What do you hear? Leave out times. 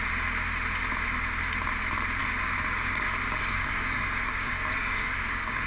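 Cabin noise of a single-engine light aircraft in flight: a steady drone of the piston engine and propeller mixed with airflow rush.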